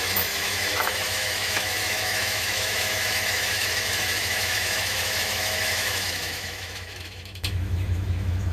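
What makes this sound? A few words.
engine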